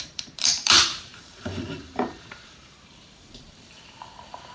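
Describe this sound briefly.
Aluminium cola can being opened: a few clicks at the pull tab.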